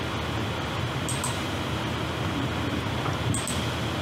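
Computer mouse clicking: two quick pairs of clicks, one a little over a second in and another near the end, over faint room hiss.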